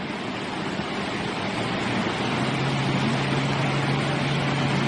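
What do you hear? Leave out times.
Vehicles wading through deep flood water: rushing, splashing water with wind noise.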